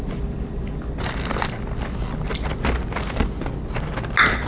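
Close-up eating and handling sounds: crisp crackles and rustles from the paper liner of a styrofoam takeout box being handled, mixed with crunching on crispy fried chicken wings. There is one sharp, loud crackle a little before the end.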